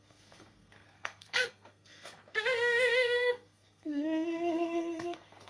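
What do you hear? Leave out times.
A man singing without words in a high voice.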